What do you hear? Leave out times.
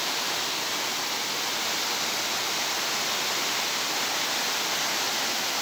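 Waterfall water rushing over rocks: a loud, steady rush with no change.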